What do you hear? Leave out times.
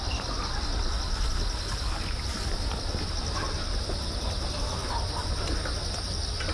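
Steady high-pitched chorus of insects trilling in the grass, with a low rumble underneath and a few faint clicks.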